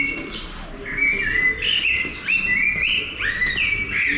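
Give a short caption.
A small songbird chirping a quick run of short, gliding notes.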